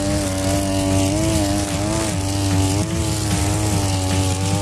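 Two-stroke brushcutter engine running at high revs while cutting through tall grass, its pitch wavering slightly as the load changes.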